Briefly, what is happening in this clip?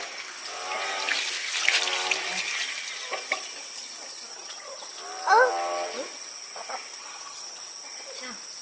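Chicken clucking and squawking in a string of short calls as it is held to be slaughtered.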